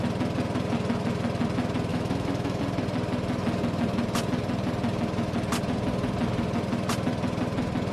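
Small boat's inboard engine running steadily with an even knocking beat, heard from on board. Three short sharp ticks come about a second and a half apart in the middle.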